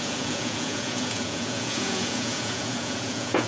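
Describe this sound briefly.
Pork trotters frying in a metal wok with soy sauce: a steady hiss.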